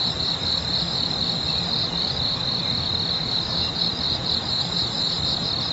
水上巷桃米里, Puli Township - In the grass
Early morning, Bird sounds, Insect sounds, In the grass, Chicken sounds
Zoom H2n MS+XY
8 June 2016